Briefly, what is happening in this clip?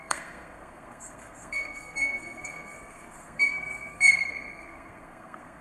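Chalk squeaking on a blackboard during writing: short, high, squealing strokes in three bursts.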